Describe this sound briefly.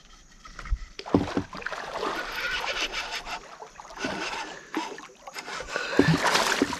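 A hooked bass splashing and thrashing at the surface on the line as it is reeled in beside a kayak.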